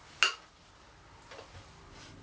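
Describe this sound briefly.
Hand tools clicking and clinking on metal as the rear wheel of a BMW paralever airhead is unbolted: scattered sharp clicks.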